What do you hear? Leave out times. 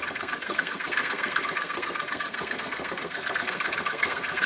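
Antique foot-pedal scroll saw by Joubert Tiersot running at speed: a fast, even clatter from its cast-iron crank, connecting rod and spring-guided blade going up and down while the blade cuts thin wood.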